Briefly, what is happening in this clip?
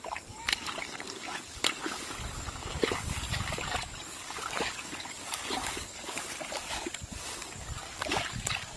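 Hands splashing and groping in shallow muddy water, making irregular slaps, sloshes and squelches as mud and water are scooped. A faint steady high whine runs underneath.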